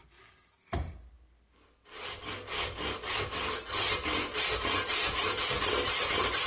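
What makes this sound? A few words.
handsaw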